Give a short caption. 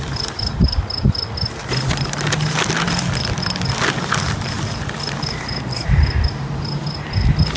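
A cricket chirping in a rapid, even series of short high pulses that breaks off briefly now and then.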